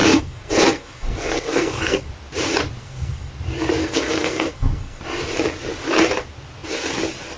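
Plastic hairbrush being pulled through long, curly hair, a faint rasping swish with each stroke, about one stroke every second.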